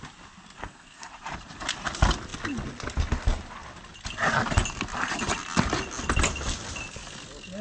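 Mountain bikes rolling down a rock slab: a run of scattered clicks and rattles from tyres, chain and frame on the rock, with three heavier thumps as the wheels drop over ledges.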